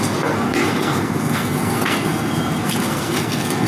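Flower stems and foliage being handled in a glass vase: a few short sharp clicks and rustles, the loudest about three-quarters of a second in, over a steady room hum.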